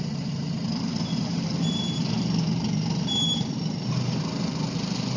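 The diesel engine of an FX230 pick-and-carry crane running steadily at idle.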